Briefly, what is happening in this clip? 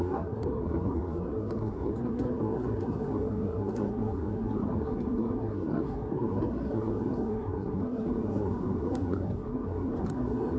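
Steady cabin noise inside a Boeing 737 MAX 8 as it taxis: the CFM LEAP-1B engines' even hum with a constant mid-pitched tone, heard from a window seat over the wing.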